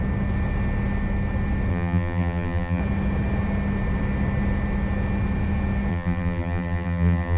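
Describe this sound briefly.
Cessna 172's piston engine and propeller droning steadily, heard from inside the cockpit.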